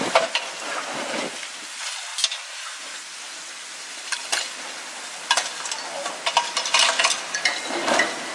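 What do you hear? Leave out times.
Caterpillar 345C L long-reach excavator's demolition jaws crushing the concrete of a silo top.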